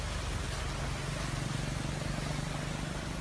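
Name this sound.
floodwater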